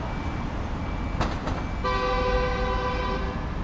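A double-decker bus's horn giving one long toot of about a second and a half, starting about two seconds in. A faint reversing beeper repeats underneath.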